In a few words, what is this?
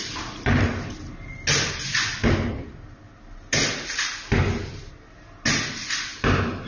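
impacts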